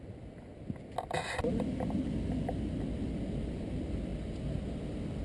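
Inline skate wheels rolling over pavement, a steady low rumble that sets in after a short cluster of clicks and knocks about one and a half seconds in.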